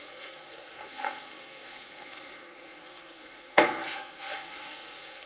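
Dry straw and grass rustling as hands press and work it into a nest, with one sharp knock a little past halfway.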